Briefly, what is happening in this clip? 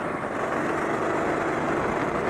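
Kart engine running at racing speed, its pitch rising and falling repeatedly as the kart speeds up and slows through the corners, over a steady noisy rush.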